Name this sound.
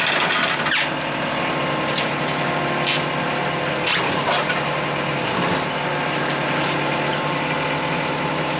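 skid steer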